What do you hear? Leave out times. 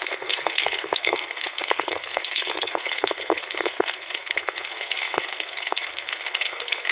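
Thaw water dripping and splashing onto ice and wet pavement, a dense, irregular patter of drops.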